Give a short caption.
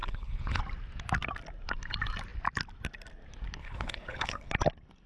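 Pool water sloshing and splashing against a waterproof camera held at the surface.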